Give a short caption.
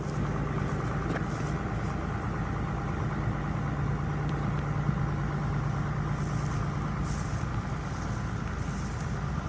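Vehicle engine running at a steady speed, a constant low hum.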